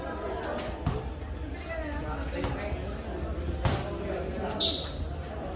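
A basketball bouncing on a concrete court a couple of times, with sharp single thuds that echo in a large covered hall, over steady crowd chatter; a brief high-pitched squeal about four and a half seconds in.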